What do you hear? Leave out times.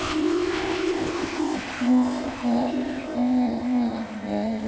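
A car doing a burnout: the engine is held at high revs with the tyres spinning and screeching, its pitch wavering up and down.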